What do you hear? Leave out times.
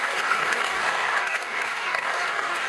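Theatre audience applauding steadily, with a few cheers rising above the clapping.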